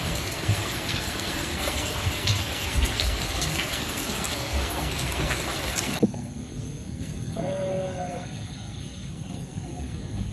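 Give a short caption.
Steady rain falling on leaves, with scattered louder drops.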